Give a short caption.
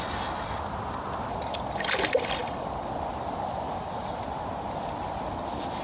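Steady trickle of flowing river water.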